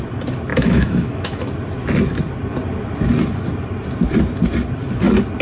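Metal scoop scraping the inside of a pumpkin, loosening the stringy pulp and seeds in soft, irregular strokes, with a few louder scrapes near the end.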